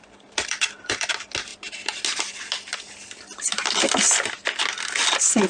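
Paper wrapping crinkling and crackling as a parcel is unwrapped by hand, in many short sharp crackles, with a louder burst of rustling about three and a half seconds in.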